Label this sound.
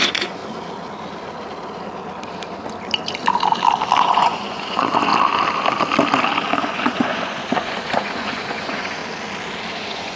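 pouring liquid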